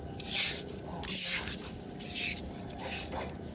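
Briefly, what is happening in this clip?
A hand spade scraping and cutting into wet beach sand several times, each stroke a short hiss, over a steady low background noise.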